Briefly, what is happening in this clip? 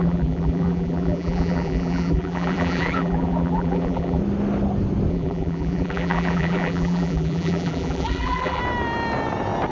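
A towing speedboat's engine drones steadily, its pitch shifting slightly now and then, over rushing water spray and wind on the microphone. Riders laugh and shriek in scattered bursts.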